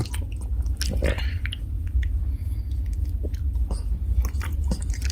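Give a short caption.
A Boston terrier's faint mouth clicks and lip-smacking, up close.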